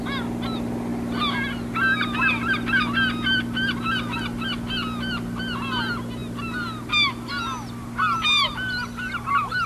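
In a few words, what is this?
bird flock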